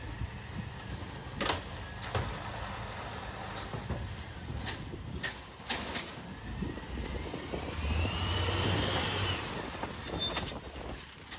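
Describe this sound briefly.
Automated side-loader garbage trucks at work: the diesel engine revs up and down, the hydraulic lift arm whines rising and falling as it raises and dumps a cart, a couple of sharp knocks ring out, and air brakes hiss.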